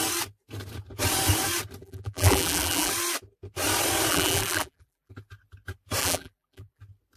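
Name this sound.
cordless drill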